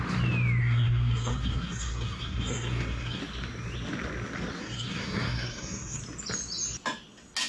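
Songbirds chirping and trilling in short falling and rising calls, over a low steady hum that fades away through the first half. Two sharp knocks come near the end.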